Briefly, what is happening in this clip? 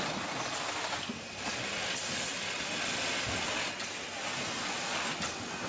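Automatic carton erector and case sealer running: continuous mechanical clatter with frequent clicks and knocks, over a steady hiss of air from the pneumatic parts.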